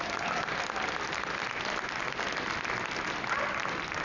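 Crowd applauding steadily, a dense patter of many hands clapping at once.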